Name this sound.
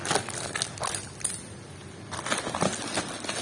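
plastic wrapping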